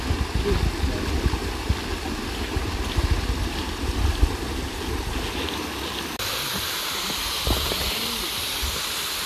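Shallow mountain stream running over rocks, with a low rumble underneath. About six seconds in, the sound changes abruptly to a steadier, brighter hiss.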